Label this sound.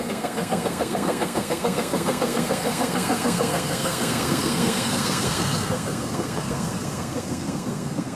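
steam locomotive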